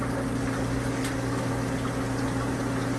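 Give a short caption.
Recirculating aquarium system running: water pouring and trickling steadily into the tanks, with a steady low hum underneath.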